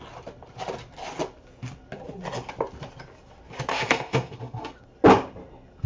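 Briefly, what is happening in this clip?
Trading card packs and their cardboard and plastic packaging being handled and torn open: irregular crinkling, rustling and scraping.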